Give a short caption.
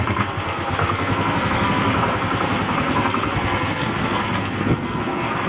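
Motorcycle engine running steadily at low speed, heard from on the bike, with a fast even pulsing beat under its low note.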